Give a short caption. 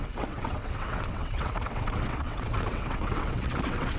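Transition Spire enduro mountain bike ridden fast down a loose, dry dirt trail: wind buffeting the action-camera microphone, tyres rolling and sliding over dirt and stones, and frequent knocks and rattles from the bike over rough ground.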